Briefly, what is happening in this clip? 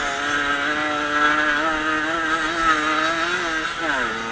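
Off-road motorcycle engine running under throttle, heard on board as it rides.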